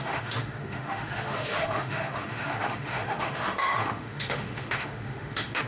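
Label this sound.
spatula stirring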